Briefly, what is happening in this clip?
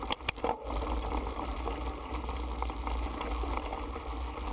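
Mountain bike riding over a rocky dirt singletrack, heard from the handlebars: a steady low rumble of wind and vibration with tyre noise on gravel, and a few sharp knocks as the bike hits stones.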